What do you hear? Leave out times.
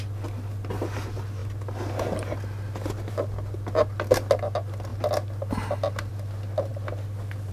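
Scattered plastic clicks, taps and scrapes as a soundbar's plastic housing is handled and prised apart.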